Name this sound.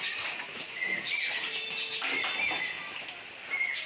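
bird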